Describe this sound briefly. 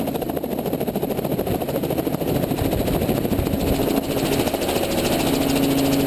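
Robinson R44 helicopter's piston engine and rotor running up before take-off, growing steadily louder.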